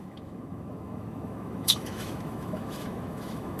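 A quiet pause inside a car cabin: faint, steady background hum, with a single small click about two seconds in.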